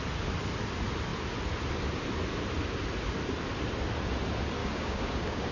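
River water rushing over rocks: a steady, even noise.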